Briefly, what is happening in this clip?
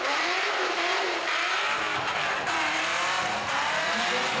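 Supercharged Holden VE Commodore doing a burnout, its engine revving up and down in quick, repeated waves over the steady hiss and squeal of spinning tyres.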